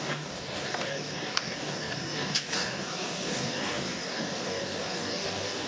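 Vintage English Electric tram running along street rails, with a steady motor hum, wheel-on-rail rumble and a few sharp clicks in the first three seconds.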